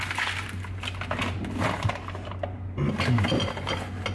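Kitchen clatter: objects handled and knocked against each other and the counter, with a quick run of knocks about three seconds in, over a steady low hum.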